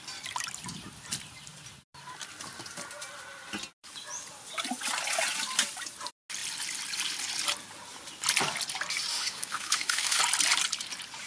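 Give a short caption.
Hands swishing and rubbing small octopuses in a metal bowl of water.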